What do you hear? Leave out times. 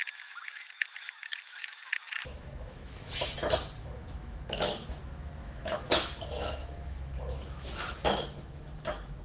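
A bench chisel paring a small wooden block in quick strokes, a rapid run of crisp clicks.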